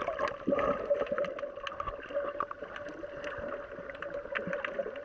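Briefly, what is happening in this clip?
Muffled underwater sound picked up by a submerged camera: water swirling and gurgling, with many scattered clicks, a steady hum underneath, and louder swells of water movement now and then.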